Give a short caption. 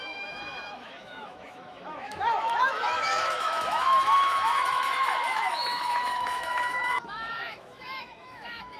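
Spectators at a youth football game cheering and yelling, with many high-pitched shouting voices.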